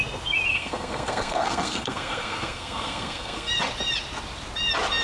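A bird calling outdoors: clusters of short, arched, repeated notes about three and a half seconds in and again near the end. Faint clicks and rustles come from handling between the calls.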